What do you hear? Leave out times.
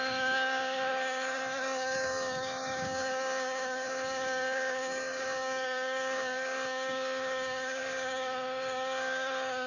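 Husqvarna 128R brushcutter's small two-stroke engine running at high speed while mowing, with a steady high pitch.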